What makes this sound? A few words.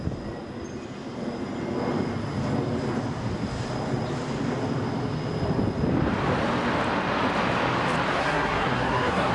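traffic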